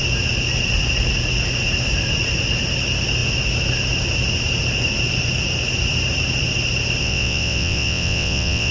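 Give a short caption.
A steady, unbroken high-pitched drone of forest insects, over a low steady rumble.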